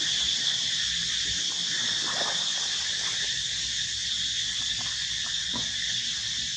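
Steady, shrill chorus of insects droning without a break, with a few faint short sounds underneath.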